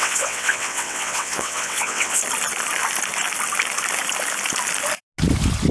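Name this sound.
water trickle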